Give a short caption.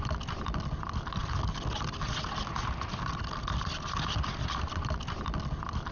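Ice rattling in a lidded plastic cup as a plastic straw is jiggled and stirred up and down through the lid.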